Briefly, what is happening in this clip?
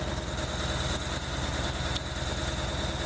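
Scania 143-420's 14-litre V8 diesel running through a straight open exhaust pipe.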